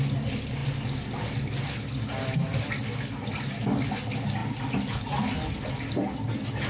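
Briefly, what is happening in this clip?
Kitchen tap running into a sink while dishes are washed, with knocks and clinks of crockery now and then.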